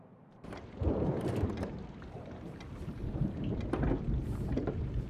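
Rain falling steadily, with a rumble of thunder swelling in about half a second in.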